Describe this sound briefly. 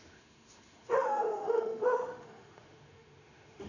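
Excited husky barking in about five separate calls.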